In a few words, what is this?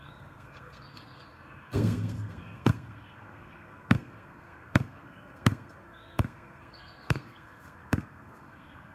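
basketball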